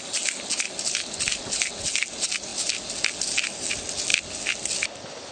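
Shrimp frying in oil in a small cast-iron skillet: steady sizzling with rapid crackling pops, several a second, which drop away suddenly near the end.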